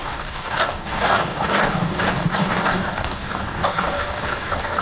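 Cheese balls rustling and rattling against one another and against a plastic tub being handled, an irregular patter of light clicks.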